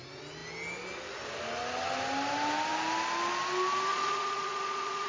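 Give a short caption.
CNC router spindle with a large spoilboard flattening bit spinning up.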